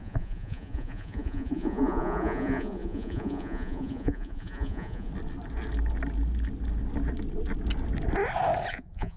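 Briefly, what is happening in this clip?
Muffled underwater sound from a camera on a speargun.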